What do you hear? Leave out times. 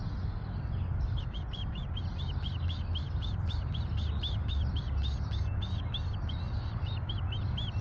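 Songbirds calling in the background.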